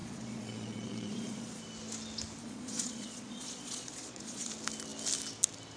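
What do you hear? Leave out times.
Garden ambience.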